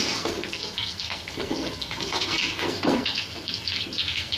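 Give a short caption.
Oil sizzling and crackling with many small pops as flour-coated pieces fry in a wok.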